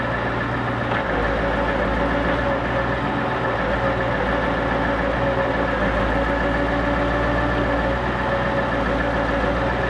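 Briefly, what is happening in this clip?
Scania R580's V8 diesel running steadily to power the Epsilon M12Z timber crane, with a steady whine from the crane's hydraulics over the engine.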